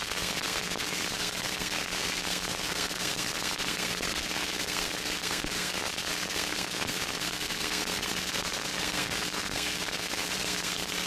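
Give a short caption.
Old film soundtrack noise with no program audio: a steady hiss and a low steady hum, sprinkled with frequent crackles and pops.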